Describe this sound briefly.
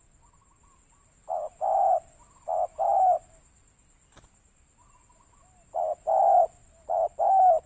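Spotted doves cooing: repeated short phrases of two to four pitched coo notes.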